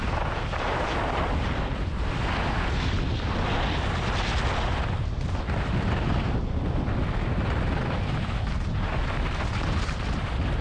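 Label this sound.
skis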